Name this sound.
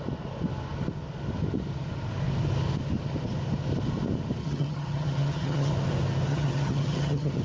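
freight train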